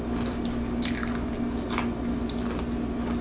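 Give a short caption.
Biting into and chewing a Hot Cheeto–crusted fried pickle.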